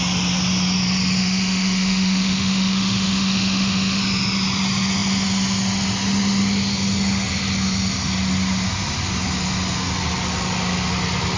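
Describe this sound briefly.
Single-engine turboprop of a Cessna Caravan jump plane running on the ground, a steady low hum over a dense hiss.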